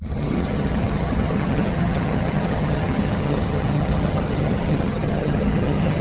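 Steady low rumble of a tour bus's engine and road noise, heard from inside the bus.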